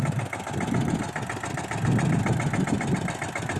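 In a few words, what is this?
power tiller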